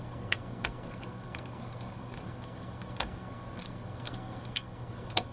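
Scattered light clicks and taps of a hand screwdriver and fingers on a laptop's plastic underside while its screws are worked loose, with three sharper clicks close together near the end.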